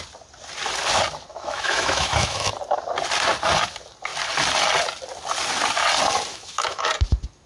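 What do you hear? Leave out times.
Berry-picking scoop raking through wild blueberry bushes.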